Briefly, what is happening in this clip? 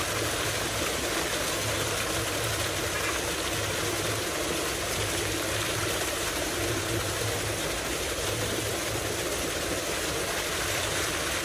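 Tubewell water gushing steadily from a large outlet pipe into a concrete tank.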